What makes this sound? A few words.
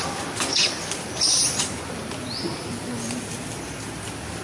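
bird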